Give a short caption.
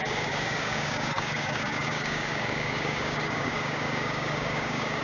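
A steady machine running.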